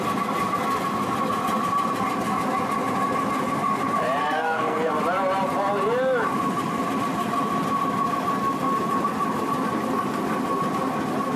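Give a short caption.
Large early gasoline prairie tractors running at low speed as they pass in a line, their engines giving a continuous mechanical rumble, with a steady high whine throughout.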